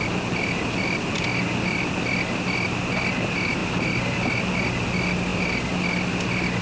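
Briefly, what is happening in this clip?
Cricket chirping in an even, steady rhythm over a low steady hum.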